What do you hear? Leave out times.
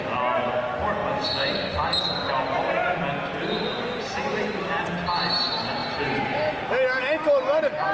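Babble of many voices echoing in a large arena hall, with no single clear speaker. About nine short high-pitched tones come and go at irregular moments.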